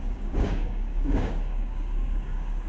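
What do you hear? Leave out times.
Hong Kong tram running along the street.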